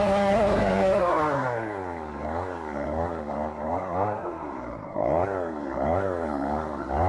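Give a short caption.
Two-stroke chainsaw cutting stumps at ground level in sand, which dulls the chain.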